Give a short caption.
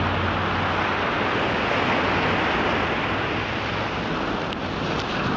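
Steady wash of surf and wind noise, broken by a few sharp knocks.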